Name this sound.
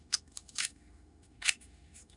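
slime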